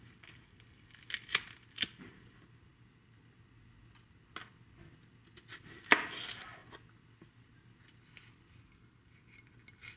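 Sparse, light clicks and taps of kitchen utensils being handled during food preparation, the sharpest about five and a half seconds in with a short scrape after it.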